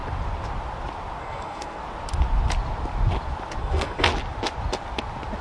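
Wind buffeting the microphone in uneven gusts, with a scattering of light, sharp ticks and taps at irregular intervals.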